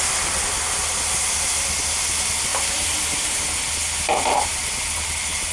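Chopped tomatoes sizzling steadily in a hot frying pan of flour and oil, just tipped in, the sizzle easing slowly. A brief sound stands out about four seconds in.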